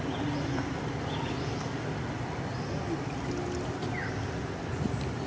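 Steady outdoor background noise, with faint short bird chirps now and then.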